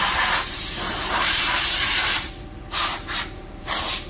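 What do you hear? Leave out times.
Compressed-air blow gun blasting chips off the tooling in a CNC lathe.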